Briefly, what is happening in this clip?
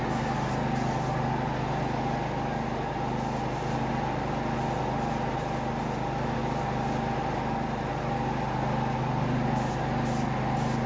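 Steady hum of an air compressor running.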